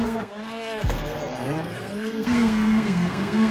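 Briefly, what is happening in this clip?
Turbocharged rally car engine revved hard, its pitch climbing and dropping again and again through gear changes and throttle lifts, with tyre squeal as the car slides.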